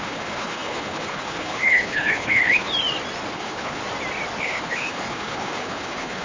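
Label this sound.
bird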